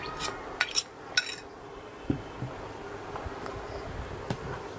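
Metal ladle and ceramic bowl clinking against a stainless steel pot while rice porridge is stirred: a few sharp clinks, the loudest between a half and one and a half seconds in, then a couple of softer ones, over a steady low hum.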